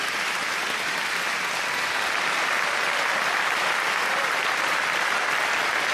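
Applause: a crowd clapping steadily, swelling a little about two seconds in.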